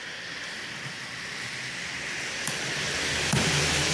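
Hands handling and pressing a sticky webcam ribbon cable along the edge of a laptop display panel: a faint rustle of handling that grows slowly, with a small click and then a sharper click near the end.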